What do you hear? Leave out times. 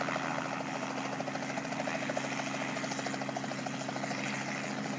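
Light helicopter taking off: the engine and turning rotor run steadily on the pad.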